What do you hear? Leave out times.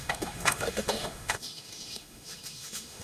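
A few sharp metallic clinks and knocks from a hand tool working on the tie rod end under the truck.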